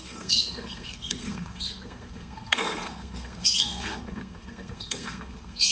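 Metal spoon stirring a thick stew in a frying pan, scraping and clinking against the pan in a series of irregular strokes. The sound cuts out briefly near the end.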